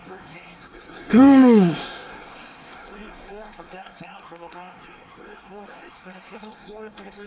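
A man's loud, drawn-out vocal exclamation about a second in, falling in pitch and lasting under a second. Around it runs the faint audio of a basketball game broadcast: commentary and arena sound with the ball bouncing on the court.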